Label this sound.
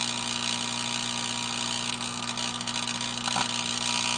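microwave oven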